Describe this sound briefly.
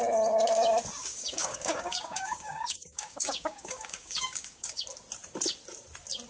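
Chickens clucking.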